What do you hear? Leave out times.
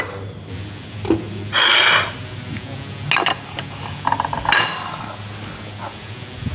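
Kitchen utensils, plates and pans being handled: scattered knocks and clinks.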